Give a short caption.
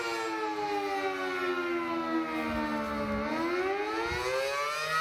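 A siren wailing.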